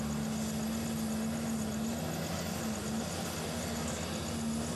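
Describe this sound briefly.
Diesel engines of large mining haul trucks and heavy earthmoving equipment running, a steady low rumble.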